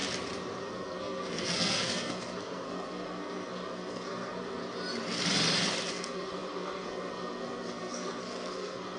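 Sewing machine stitching through layers of denim: a steady machine hum, with three louder spurts of fast stitching near the start, about one and a half seconds in and about five and a half seconds in.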